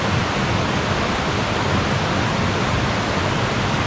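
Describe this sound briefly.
Slow river water flowing with a steady, even rush.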